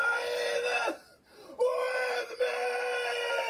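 A voice screaming in two long, high, steady-pitched cries, the second starting about one and a half seconds in and held.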